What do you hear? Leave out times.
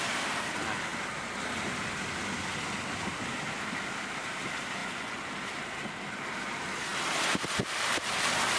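Storm rain beating on a moving car's roof and windshield, heard from inside the cabin with the hiss of tyres on a wet road.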